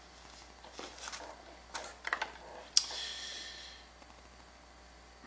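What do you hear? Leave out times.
Small clicks and taps of a resin buzz-bait lure being handled.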